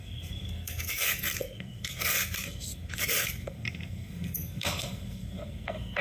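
Handheld vegetable peeler scraped down a raw carrot in several short strokes, coming in irregular bunches.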